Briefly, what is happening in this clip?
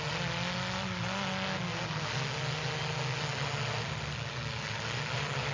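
Several compact cars' engines running hard together in a mini demolition derby, their pitch repeatedly rising and falling as the drivers rev and back off.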